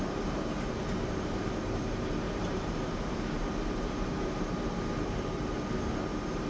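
Cog railway train running, heard from inside the passenger car: a steady, loud drone of its diesel engine and drive with a few constant tones through it.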